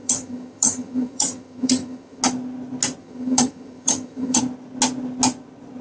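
Electromechanical relays on an 8-channel relay board clicking as they are switched on and off one after another, a sharp click about every half second, about a dozen in all. A faint steady hum runs underneath.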